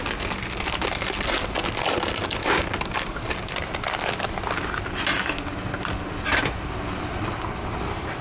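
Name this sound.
plastic packaging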